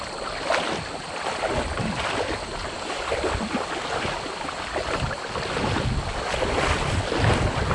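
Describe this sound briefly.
Wind buffeting the microphone in uneven gusts over moving river water.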